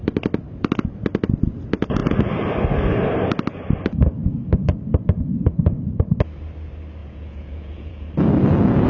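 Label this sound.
gunfire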